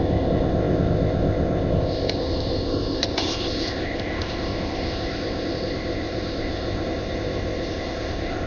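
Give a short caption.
Steady drone of an EMD GP38-2 locomotive's diesel engine running, heard inside the locomotive's toilet compartment.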